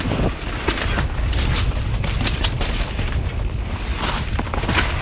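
Wind buffeting a GoPro's microphone during a fast downhill mountain-bike run, a heavy steady rumble, with the bike's tyres, chain and frame clattering over a rough dirt trail in many sharp knocks.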